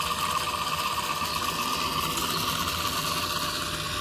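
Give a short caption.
Kodascope Model C 16 mm film projector running: its motor and film-drive mechanism give a fast, even clatter over a steady hum.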